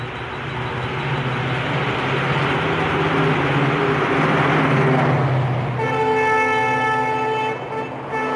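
An express train hauled by an electric locomotive runs through the station. Its rumble and low hum grow louder as it approaches. About five and a half seconds in, the locomotive's horn sounds a long blast, breaks off briefly, and sounds again as the coaches pass.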